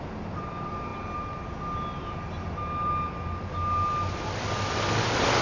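Low rumble under a faint, steady high tone that breaks off and returns several times, with a rushing hiss that swells steadily louder toward the end.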